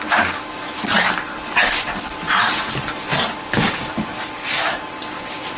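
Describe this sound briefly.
Two dogs play-wrestling, making a run of short, irregular breathy dog noises and brief play vocalisations.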